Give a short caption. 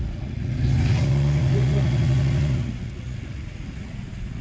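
Petrol Toyota Estima minivan's engine pulling under load as the van is manoeuvred into place.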